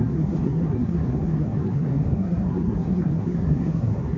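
Steady low rumble of a Boeing 767-400ER jet airliner, its engines and airflow making an even, unbroken noise.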